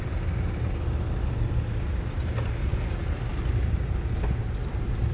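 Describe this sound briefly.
John Deere 6215R tractor's 6.8-litre six-cylinder diesel engine running steadily while pulling a six-furrow reversible plough, with wind buffeting the microphone.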